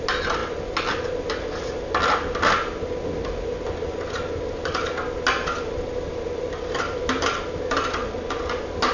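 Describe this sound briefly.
Onion being rubbed on a metal hand grater: a series of short, irregular rasping strokes.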